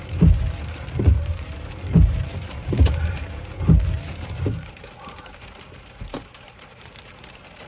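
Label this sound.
thumping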